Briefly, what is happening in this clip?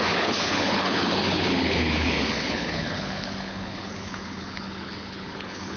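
2002 Blue Bird CS transit bus with a Cummins ISC diesel and Allison B400R automatic, driving away. It is heard first briefly from inside the cabin.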